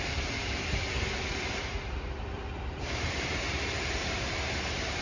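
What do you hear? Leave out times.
A steady loud hiss over a low rumble.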